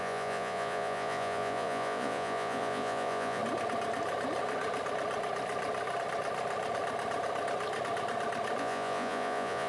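Yamaha 8 HP two-stroke outboard motor running steadily at an even speed.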